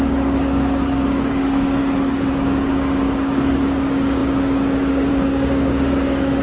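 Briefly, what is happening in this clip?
Airport apron noise: a steady, even-pitched hum from a parked jet airliner and its ground equipment, with a baggage tractor's engine running as it tows a train of cargo containers.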